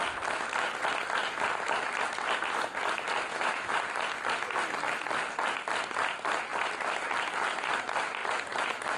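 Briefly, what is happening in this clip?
Audience applauding, a dense, steady stream of hand claps.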